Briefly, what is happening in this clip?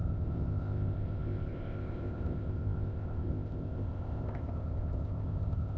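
Suzuki V-Strom 650's V-twin engine running steadily under way, with wind noise on the microphone and a thin steady high tone above the rumble.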